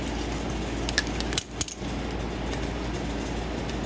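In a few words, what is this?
lug nut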